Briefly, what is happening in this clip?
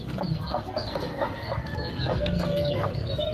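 Birds calling: many quick, high chirps that fall in pitch, repeated throughout, with some lower calls among them.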